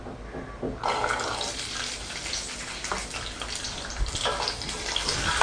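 Whole peeled shallots (small onions) tipped into hot oil in a kadai and starting to sizzle about half a second in: a steady crackling hiss with scattered pops.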